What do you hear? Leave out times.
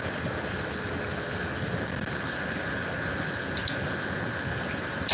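Computer mouse clicking a few times over quiet room tone.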